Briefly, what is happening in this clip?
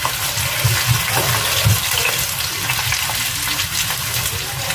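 Fish fillet frying in very hot oil in a pan.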